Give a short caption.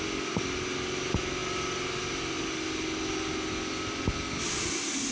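Steady hum of a powered-up CNC turning center, its pumps and fans running with several fixed tones, broken by a few sharp clicks.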